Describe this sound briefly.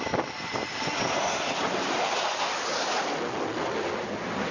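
Twin-engine jet noise from F/A-18F Super Hornets running at high power as they launch from a carrier deck.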